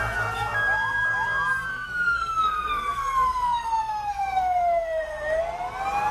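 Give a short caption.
Several emergency-vehicle wail sirens overlapping, each slowly rising and falling in pitch.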